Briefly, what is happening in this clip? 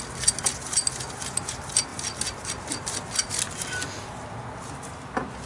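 A steel hook clinking and jingling against a brake caliper as it is handled and hung up.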